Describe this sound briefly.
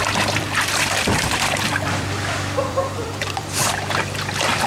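Water splashing and sloshing in a plastic kiddie pool as a Jack Russell terrier wades through it, in quick, irregular splashes and drips.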